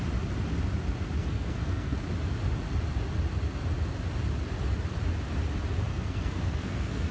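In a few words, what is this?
air conditioner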